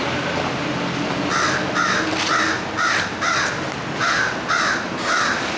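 Crow cawing: a run of about eight caws at roughly two a second, starting about one and a half seconds in, calling at a person it has spotted.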